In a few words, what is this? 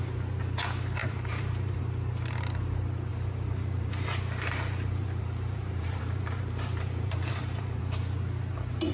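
shop ambience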